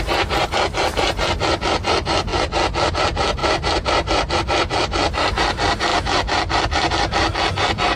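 P-SB11 spirit box rapidly sweeping through radio stations: choppy radio static that cuts in and out about five or six times a second, steady throughout.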